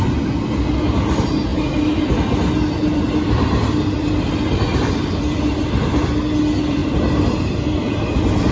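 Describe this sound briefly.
Union Pacific double-stack intermodal train's container cars rolling past close by: a steady rumble of wheels on rail with clickety-clack, and a steady low whine running through it.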